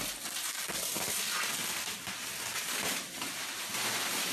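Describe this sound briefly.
Clear plastic stretch wrap being pulled off a stainless-steel honey extractor drum and bunched up by hand: continuous crinkling and crackling.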